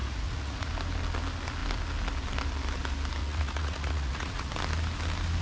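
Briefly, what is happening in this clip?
Steady rain falling, a dense hiss of many small drop ticks, over a low rumble.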